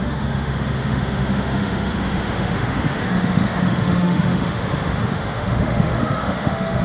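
A vehicle engine running steadily, with a constant low hum.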